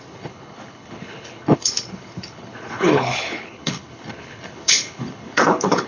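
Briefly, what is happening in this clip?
Metal parts of an M4 carbine clicking and clinking as it is assembled by hand.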